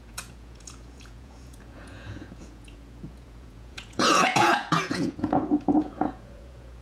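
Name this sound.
person coughing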